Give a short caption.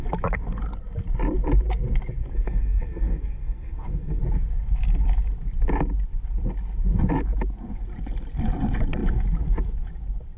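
Water sloshing and gurgling around a spearfisher moving through a river at night with a harpoon: a steady low rumble with irregular splashes and knocks.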